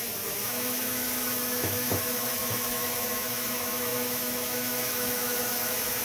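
DJI Mini 3 Pro drone with aftermarket AliExpress propellers lifting off and hovering, its motors and props giving a steady, sharp whine of several even tones. The sharpness comes from the aftermarket props' hard painted tips, which, unlike the genuine rubber-tipped props, make the drone noticeably louder. Two faint clicks about one and a half seconds in.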